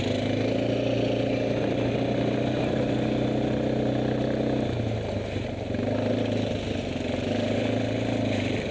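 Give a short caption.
Kymco MXU 500 quad bike's engine running while riding, its pitch rising and falling several times as the throttle is opened and eased.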